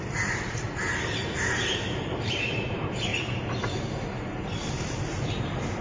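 Birds calling in short, repeated calls, about two a second, over a low steady hum.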